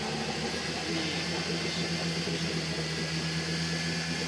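Steady mechanical hum from the off-road 4x4 stuck in mud, a steady low tone growing a little stronger about a second in.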